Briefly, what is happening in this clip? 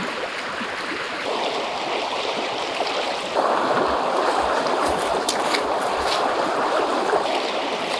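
River water running over rocks in shallow rapids.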